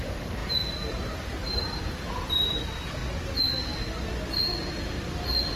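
A small bird repeating a short, high, even-pitched chirp about once a second, over a low steady background rumble.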